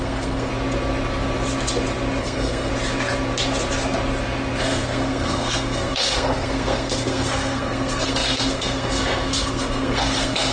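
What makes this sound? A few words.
dogs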